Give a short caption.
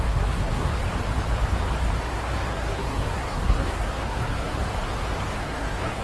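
Steady rain with a low rumble underneath.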